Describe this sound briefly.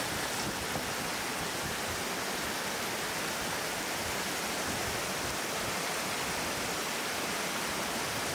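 Floodwater rushing steadily over the edge of a road, a continuous even hiss of running and splashing water.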